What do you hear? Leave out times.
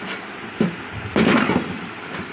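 Steel cantilever tool box being folded shut and handled: a series of sharp metal clanks and knocks from its trays and lids.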